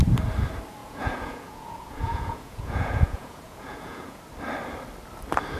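A person breathing close to the microphone, a short breath roughly every second, after a brief low handling thump at the start.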